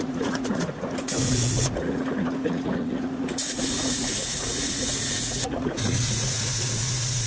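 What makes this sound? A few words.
TIG welder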